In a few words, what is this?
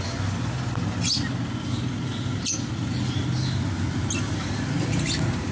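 lovebird chick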